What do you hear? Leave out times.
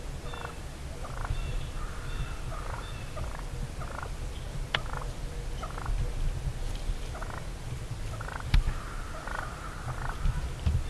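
Wild turkeys calling close by.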